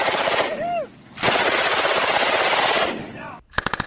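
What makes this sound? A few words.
machine gun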